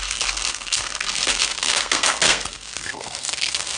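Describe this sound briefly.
Clear plastic bag wrapped around a soundbar box crinkling and rustling as hands pick at it and pull it open.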